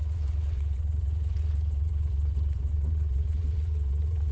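Mitsubishi Triton ute's engine running at a low, steady idle as the vehicle creeps down a steep rutted gully held back on clutch and brake, heard as an even low rumble.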